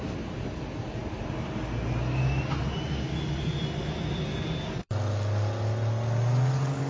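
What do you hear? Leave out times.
A heavy engine rumbling low, with a faint whistle rising in pitch. After a sudden cut, a diesel pickup's engine revs hard, its pitch climbing in steps.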